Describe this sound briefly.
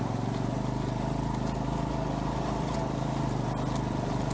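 A vehicle engine running steadily while under way.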